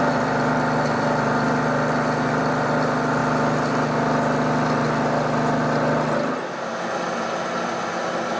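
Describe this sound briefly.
Bridgeport milling machine running steadily, with a countersink used as a cutter taking light passes in mild steel: a steady hum and whine.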